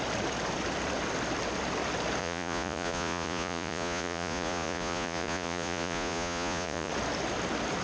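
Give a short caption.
River water running fast over rocks in a shallow riffle, a steady rushing with no change in level.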